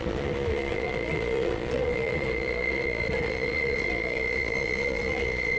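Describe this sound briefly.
Busan Metro Line 1 subway car heard from inside as it runs into its terminal station: a steady rumble.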